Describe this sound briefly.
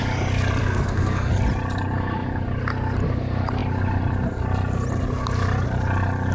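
Boat engine running steadily with a low drone.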